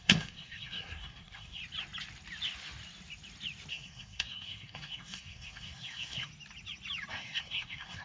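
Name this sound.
chickens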